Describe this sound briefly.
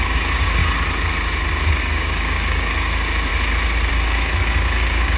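Go-kart's small engine running under throttle round the track, its pitch rising and falling through the corners, with heavy low wind rumble on the microphone.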